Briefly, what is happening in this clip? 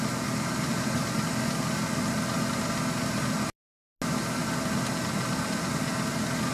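A vehicle engine idling steadily with an even hum.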